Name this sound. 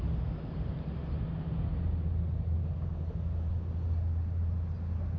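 engine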